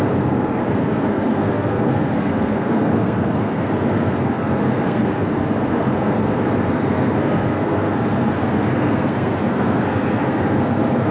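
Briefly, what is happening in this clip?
Abarth 500e electric hatchback cruising steadily at motorway speed: a constant drone of tyre and wind noise with no change in pace.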